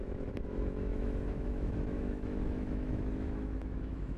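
Kawasaki Ninja 400's parallel-twin engine running at a steady cruising speed, with wind rush.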